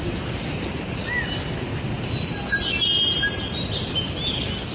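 Nature ambience: birds chirping and calling over a steady background hiss, with short high chirps scattered throughout and a cluster of held calls about two and a half seconds in.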